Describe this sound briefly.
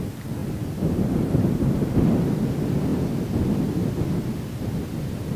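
Wind buffeting the microphone outdoors: a low rumble that swells and eases, with no motor or other distinct sound.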